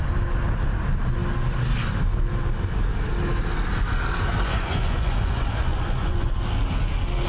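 Steady road noise of a car being driven, heard from inside the cabin: a low rumble of the engine and tyres with a hiss over it.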